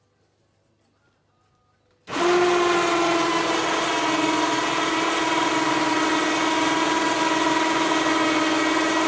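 A 12-volt four-wheeler winch motor hoists a wolf carcass onto a hanging scale. It starts a couple of seconds in with a steady whine that dips slightly in pitch at first, runs for about eight seconds, and cuts off suddenly near the end.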